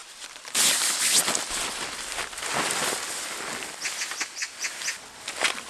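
A large tarp being unfolded and spread out over gravel, its fabric rustling loudly from about half a second in, with a run of short sharp crackles toward the end.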